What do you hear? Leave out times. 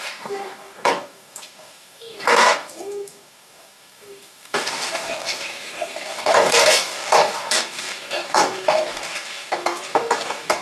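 Metal slotted spoon knocking and scraping against stainless steel pot and bowl.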